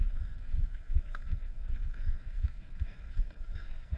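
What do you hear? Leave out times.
Mountain bike rolling over bare sandstone slickrock: a constant low rumble full of small knocks and rattles from the bike over the rock.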